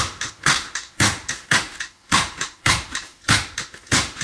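Cardboard box holding a vinyl toy figure being struck hard over and over, about two knocks a second, each followed by a couple of quick smaller rattles.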